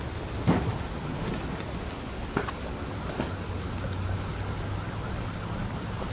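Light rain falling, a steady soft hiss with a few irregular, sharper drop taps.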